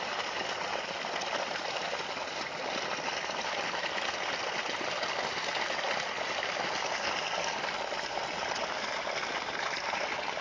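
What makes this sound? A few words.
gushing water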